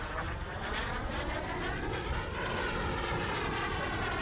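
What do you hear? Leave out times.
Model gas-turbine engine of a thrust-vectored RC sport jet in flight.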